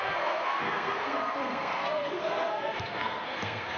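Crowd noise and shouting voices fill a packed gymnasium, with a basketball bouncing on the hardwood court; a couple of sharp bounces stand out near the end.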